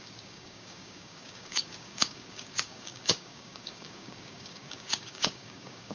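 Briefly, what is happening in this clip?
Disposable lighter being struck.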